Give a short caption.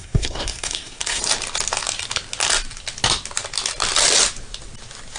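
A foil trading-card pack wrapper being torn open and crinkled by hand.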